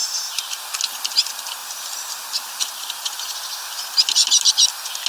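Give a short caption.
A Eurasian blue tit bathing in a shallow plastic tub of water: bursts of splashing from its beating wings, with droplets pattering and ticking on the plastic between bursts.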